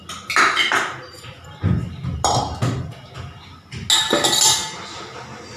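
Steel kitchen utensils clinking and clattering against an aluminium cooking pot in a few bursts, the loudest one near the end with a short ringing tail.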